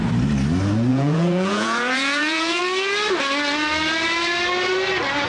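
Straight-piped Porsche 911 GT3 RS flat-six launching hard and accelerating away. The revs climb steeply, fall at an upshift about three seconds in, climb again, and fall at a second upshift near the end.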